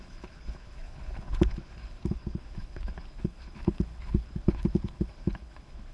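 Giant Anthem Advanced 1 full-suspension mountain bike clattering over bumps on a dirt trail: a loud knock about one and a half seconds in, then a quick run of knocks and rattles over a low rumble of tyres and wind.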